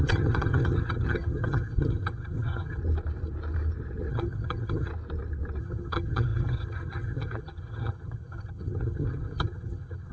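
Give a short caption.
Wind rumbling on the microphone, with many small knocks and splashes from a Laser sailing dinghy and the water around it.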